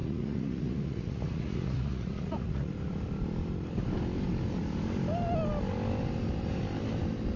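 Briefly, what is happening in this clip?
Motorcycle engine running steadily while riding a dirt road, heard from on the bike, its pitch shifting gently with speed.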